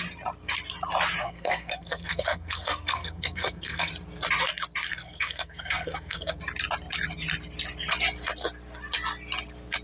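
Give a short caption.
Close-up eating sounds of a man chewing mutton curry and rice by hand.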